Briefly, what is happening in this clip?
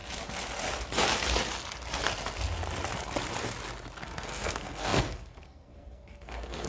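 Plastic packaging crinkling and crackling as it is handled.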